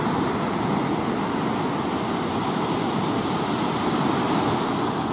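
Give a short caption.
Ocean surf breaking and washing, a steady rush of noise with wind buffeting the microphone.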